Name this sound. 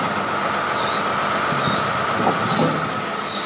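crane truck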